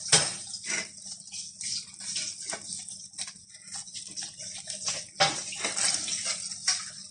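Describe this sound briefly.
Silicone spatula stirring thick chilli sauce around a frying pan, giving irregular scrapes and soft knocks against the pan over a steady light sizzle of the sauce cooking.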